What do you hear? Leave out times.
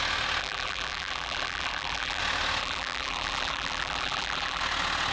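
International Harvester tractor's diesel engine running steadily while it pulls a mounted plough, with no change in pace or level.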